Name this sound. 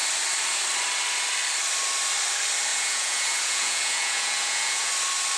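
bandsaw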